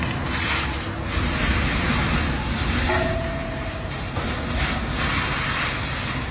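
Police water-cannon truck's jet spraying onto the pavement: a loud rushing hiss that surges and eases, over the low rumble of the truck's engine. A short steady tone sounds briefly a little past two and a half seconds in.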